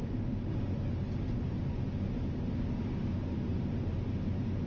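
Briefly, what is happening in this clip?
John Deere S790 combine running under load while harvesting corn: a steady low machine drone that does not change.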